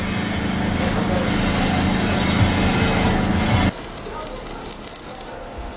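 A machine runs with a steady hum and a high whine that stops under half a second in. The hum cuts off sharply about three and a half seconds in, followed by a brief, fast rattling.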